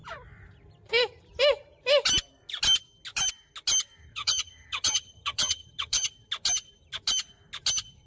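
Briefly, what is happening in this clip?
Grey francolin hen calling.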